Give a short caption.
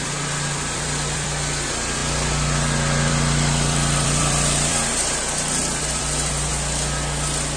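Gener HK764 764 cc two-cylinder V-twin petrol engine running steadily on a ride-on power trowel, driving its rotating trowel blades. The low engine note wavers a few times as the machine is steered.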